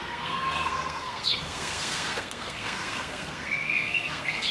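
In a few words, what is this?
bird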